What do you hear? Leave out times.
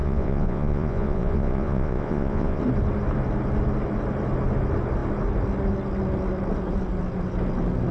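Wind rushing over the microphone and tyres rolling on pavement while riding an electric bike.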